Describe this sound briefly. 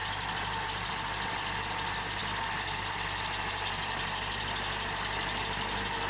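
TAFE 5900 DI tractor's diesel engine running steadily while it pulls a rotary tiller through dry soil.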